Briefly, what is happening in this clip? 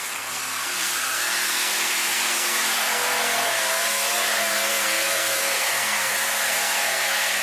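The engine of a modified pulling car running flat out as it drags a weight-transfer sled down the track.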